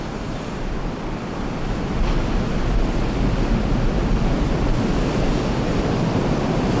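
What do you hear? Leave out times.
Ocean surf breaking against rocks, with wind buffeting the microphone.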